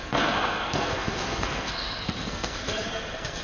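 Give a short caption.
Indoor five-a-side football in an echoing sports hall: sharp kicks and bounces of the ball on the wooden floor.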